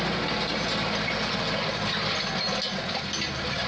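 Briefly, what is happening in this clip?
Tractor running with an Eco-Dyn tillage seed drill in tow, the drill's metal parts rattling and clicking over the ground; the sound slowly fades out.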